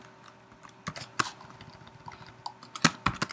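Typing on a computer keyboard: scattered key clicks in short irregular runs, with a lull in the middle and a quicker run near the end.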